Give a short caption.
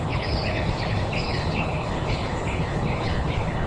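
Several songbirds chirping and trilling continuously, with quick overlapping notes, over a steady low background rumble.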